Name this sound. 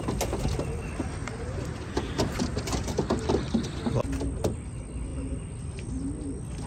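pigeon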